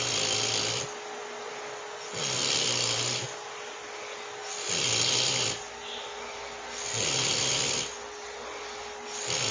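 A sleeping woman snoring steadily: a low buzzing snore with a breathy hiss about every two and a half seconds, each lasting about a second, five in a row. A faint steady hum runs underneath.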